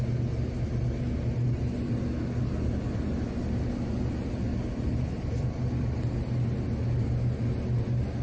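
An engine running steadily with a low, even hum that does not change.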